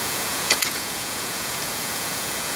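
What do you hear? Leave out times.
Camera handling noise over a steady faint hiss.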